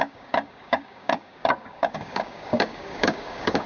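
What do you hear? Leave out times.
Several hammers driving nails into the wooden decking of a footbridge.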